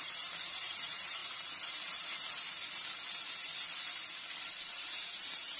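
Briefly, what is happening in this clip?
Paneer cubes frying in melted butter in a pan, a steady high sizzle.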